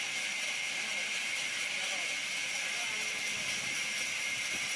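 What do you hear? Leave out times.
Sawmill band saw cutting lengthwise through a large log: a steady high whine with a hiss as the blade runs through the wood.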